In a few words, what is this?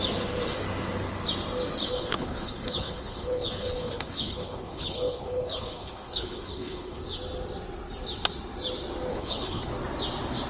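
bird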